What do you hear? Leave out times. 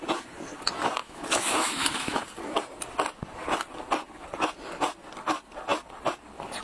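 Close-miked crunching of shaved ice as it is bitten and chewed.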